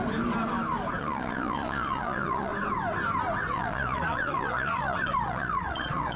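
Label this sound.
siren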